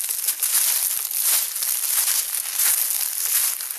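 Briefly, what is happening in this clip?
Footsteps crunching through deep dry fallen leaves at a steady walking pace.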